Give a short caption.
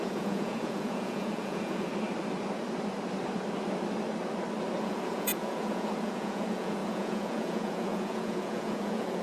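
Rhaetian Railway passenger train rolling over the rails: a steady rumble that slowly grows louder, with one sharp click late on.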